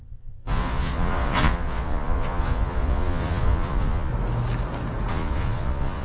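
Close rustling and clattering handling noise with scattered clicks and a sharp knock about a second in, starting abruptly just under a second in.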